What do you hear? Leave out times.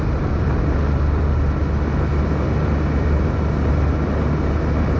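Triumph Sprint GT's three-cylinder engine running at a steady cruise, with wind and road noise from the moving motorcycle.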